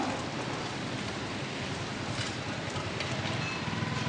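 Burger buns and meat patties sizzling on a buttered flat-top griddle, a steady hiss, with a motor vehicle engine running underneath that grows louder near the end.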